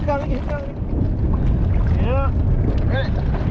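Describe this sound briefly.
Men's voices calling back and forth between boats, partly drowned by a steady low rumble of wind on the microphone and moving water.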